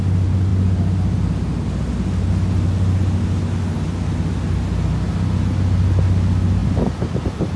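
Fishing boat's engine running steadily underway, a low even drone, over the rush of wind and the churning wake. Near the end, a few brief thumps or wind buffets break in.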